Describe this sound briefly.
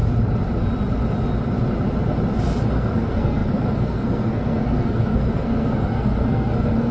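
Mercedes-Benz O500U city bus's OM936 inline-six diesel engine running, a steady low rumble heard from inside the cabin.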